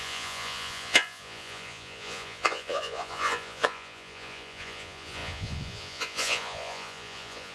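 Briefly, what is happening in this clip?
Metal ladle stirring chicken pieces in a large steel wok, with the chicken sizzling. The ladle scrapes the pan and now and then knocks sharply against its metal rim.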